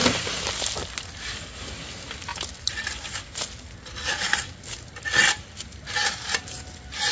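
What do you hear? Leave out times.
Soil being scraped and pushed across a wire-mesh sieve with a long-handled tool.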